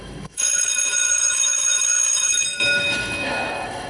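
A bell ringing steadily for about two seconds, starting about half a second in and cutting off abruptly. A few of its tones ring on for another second as they fade.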